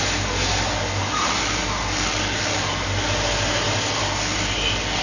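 Steady electric hum from a high-head wig sewing machine's motor, under an uneven hiss that swells and fades about once a second.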